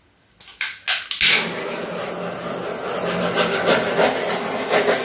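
Small handheld butane torch lighting with a few sharp clicks, the loudest about one and a half seconds in, then a steady hissing flame.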